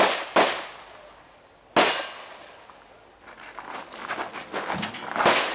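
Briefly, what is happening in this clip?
Semi-automatic pistol fired in a practical-shooting course of fire: about fourteen sharp shots, mostly in quick pairs.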